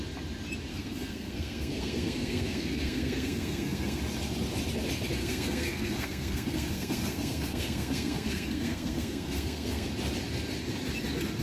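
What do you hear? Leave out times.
Freight cars of a slow-moving train rolling past: a steady rumble and rattle of the cars, with the clickety-clack of steel wheels over rail joints.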